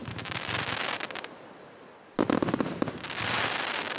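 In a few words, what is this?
firework cake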